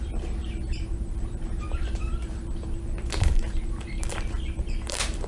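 Green fluffy slime, softened with lotion and shaving cream, squished and stretched by hand, giving faint squeaks and a few sharp crackling pops about three and a half, four and five seconds in, the last the loudest. The lotion is what makes the slime crunchy.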